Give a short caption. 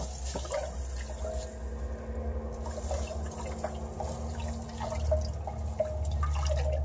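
Lye flakes (potassium and sodium hydroxide) are tipped into water in a stainless steel pot and stirred with a silicone spatula.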